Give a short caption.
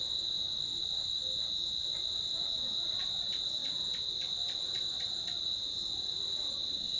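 Crickets trilling steadily in a continuous high-pitched chorus.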